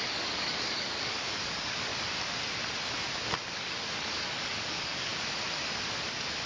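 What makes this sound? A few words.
flowing water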